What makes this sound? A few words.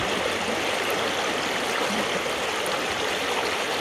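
stream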